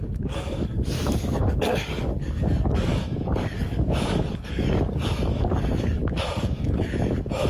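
Wind buffeting the microphone with a steady low rumble, mixed with the heavy, open-mouthed breathing of a man running hard.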